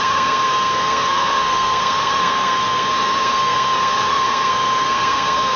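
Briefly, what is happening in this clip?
A man's scream drawn out into one unbroken, steady high-pitched tone that never changes in pitch or loudness.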